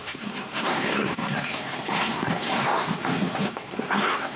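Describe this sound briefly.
Dogs play-fighting on a bed.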